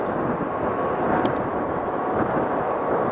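Airbus A380's four turbofan jet engines at takeoff thrust during the takeoff roll and rotation: a steady, dense jet noise with a faint thin whine riding on top.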